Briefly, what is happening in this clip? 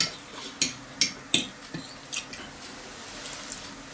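Metal fork clicking and scraping against a ceramic plate while meat is pulled off a chicken leg.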